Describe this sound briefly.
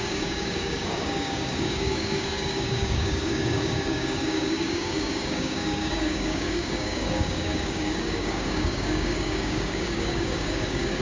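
Steady whirring machinery noise with a high whine over a low hum.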